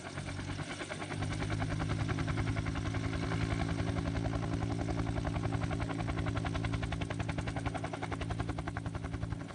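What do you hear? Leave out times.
Firefighting helicopter flying in low, its rotors beating rapidly and steadily.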